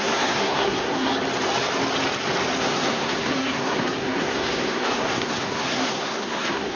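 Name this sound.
water discharge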